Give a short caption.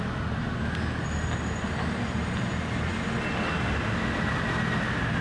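City street traffic running steadily.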